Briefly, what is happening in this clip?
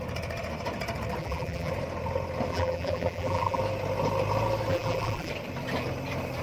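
Swaraj 744 tractor's three-cylinder diesel engine running under load while it pulls a fully loaded soil trolley, its note rising and dropping a few times as it works.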